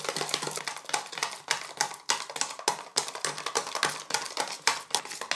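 Small wire whisk beating a thick paste of coffee powder, sugar and a little water in a plastic bowl: rapid, irregular clicks and scrapes as the wires hit the bowl. The mixture is being whipped until the sugar dissolves and it turns creamy.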